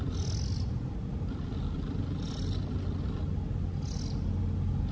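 Fledgling oriental magpie-robin giving short high chirps, about one every second or two, over a steady low rumble.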